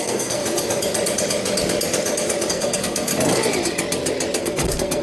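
Stihl BG86 handheld leaf blower's two-stroke engine idling with an even pulsing, its spark arrestor screen cut out of the exhaust. A short rising-and-falling tone sounds about three seconds in.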